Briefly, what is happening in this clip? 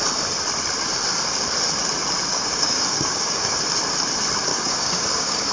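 Small rocky woodland stream running steadily over stones, an even rush of water.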